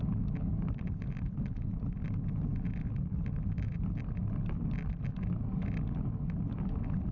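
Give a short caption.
Wind buffeting the microphone of a camera riding on a road bicycle at race speed, a steady rumbling rush, with road and tyre noise and scattered small clicks and rattles from the bike.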